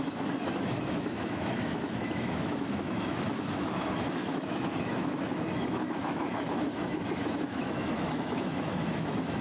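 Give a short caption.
Double-stack intermodal container train's well cars rolling past close by: a steady, loud rumble of steel wheels on rail.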